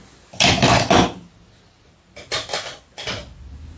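Craft supplies handled on a worktable: a quick cluster of knocks and scrapes about half a second in, then a few faint clicks.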